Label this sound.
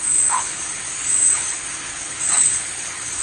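cricket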